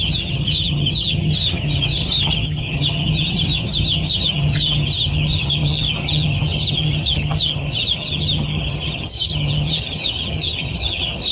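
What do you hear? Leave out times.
A large flock of young broiler chicks peeping all at once: a dense, unbroken chorus of short, high, falling peeps.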